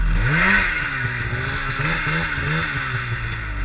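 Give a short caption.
Polaris Pro RMK Assault snowmobile's two-stroke engine running low and steady.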